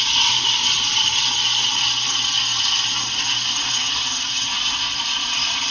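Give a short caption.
Steam wand of an ECM Technika V Profi heat-exchanger espresso machine hissing steadily into a stainless pitcher, steaming milk. The hiss deepens slightly as it goes.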